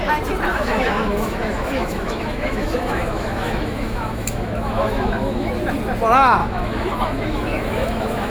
the People's Park, Shanghai - Blind message
in the Square of the Park gathered a lot of people, Blind message Share, Binaural recording, Zoom H6+ Soundman OKM II